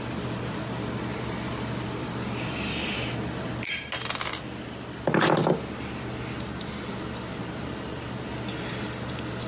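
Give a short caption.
Small steel parts and hand tools clinking on a workbench as a key blank is handled and fitted to an antique mortise lock.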